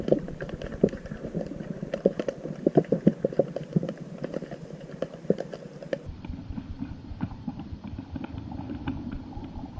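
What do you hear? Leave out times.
Underwater crackling: a dense, irregular patter of small clicks heard through an underwater camera.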